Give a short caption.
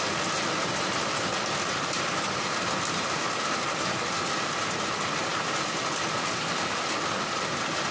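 Heavy rain pouring down in a steady, dense hiss of drops, easing slightly in loudness over the stretch.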